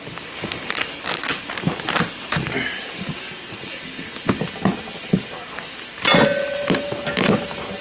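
Large kitchen knife being forced through the hard rind of a big green pumpkin under body weight: a series of irregular cracks and crunching knocks, loudest about half a second in and twice more near the end.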